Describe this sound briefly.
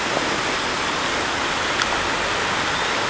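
Steady rushing outdoor background noise with no speech.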